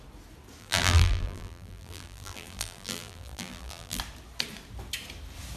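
Handling noise of small plastic parts and a corrugated hose on a tabletop: a brief loud rustling scrape about a second in, then scattered light clicks and taps.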